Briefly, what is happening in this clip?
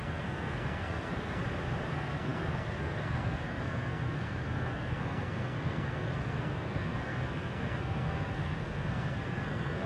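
Machinery running steadily, a continuous low hum with a noisy wash over it.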